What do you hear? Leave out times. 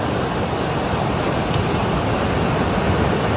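Pacific Ocean surf: waves breaking and foamy wash rushing over the beach.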